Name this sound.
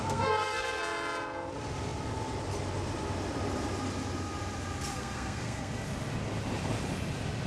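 freight train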